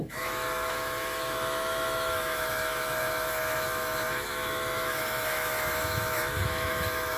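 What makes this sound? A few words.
hair clippers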